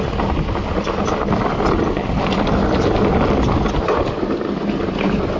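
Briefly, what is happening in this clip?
Wind rushing over the microphone and mountain bike tyres rolling over a rough trail while riding: a steady noise with scattered knocks and rattles from the bike.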